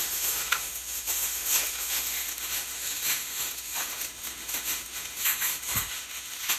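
Plastic packaging rustling and crinkling as small toys are unwrapped and handled, a dense crackle of small clicks that stops about six and a half seconds in.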